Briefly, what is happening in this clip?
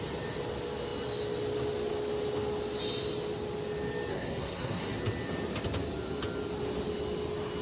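Steady running noise of a PVC profile extrusion line's machinery (conical twin-screw extruder and mixer motors), a continuous drone with a held hum and a higher whine.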